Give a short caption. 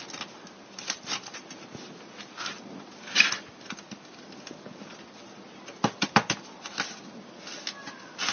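Hands scooping and pressing a light potting mix of soil and perlite around a hoya cutting in a small pot.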